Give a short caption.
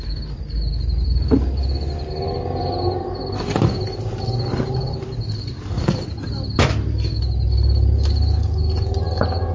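A cricket chirping steadily in a fast, even pulse, with a few sharp knocks over it.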